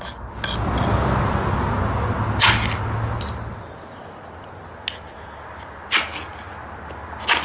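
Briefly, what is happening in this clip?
Spine of an 80CrV2 steel knife scraping a magnesium and ferrocerium fire-starter rod.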